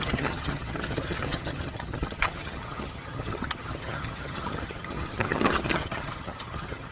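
Mountain bike ridden along a forest singletrack: a steady rumble of tyres rolling over dirt and roots, with the bike rattling and sharp clicks and knocks here and there, and a louder scraping swell a little before five and a half seconds in.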